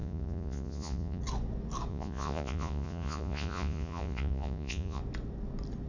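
Close-up chewing of crisp salad, lettuce and shredded carrot crunching between the teeth in an irregular run of small, quick crunches.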